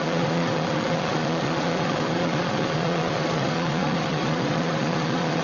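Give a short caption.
Whirlpool-built Hampton Bay 25-pint dehumidifier running: its fan blowing with a steady hum, the reciprocating compressor very quiet beneath it. The compressor has just come under load and is still building head pressure after long disuse.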